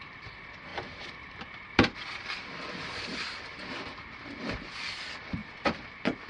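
Rustling of clothing and tent fabric with scattered knocks as a person dresses and pulls on rubber gumboots, a sharp knock about two seconds in, and a few low thuds near the end as the booted feet come down on rock and dirt.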